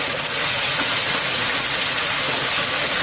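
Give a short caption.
Sweet-and-sour sauce with onion and green pepper sizzling steadily in a wok.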